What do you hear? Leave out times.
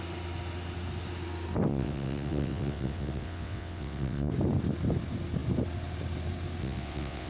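Steady drone of a moving truck engine with road noise, holding an even hum, broken by a few short knocks and rattles.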